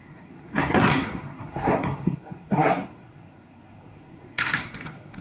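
Knocks and clatters of a metal pan and a glass mug being handled on a tabletop: a loud knock about half a second in, two softer ones after it, and a sharp click near the end.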